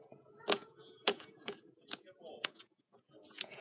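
Hand-handling sounds of a small book being worked open with one hand: a handful of sharp clicks and soft rustles, spread unevenly.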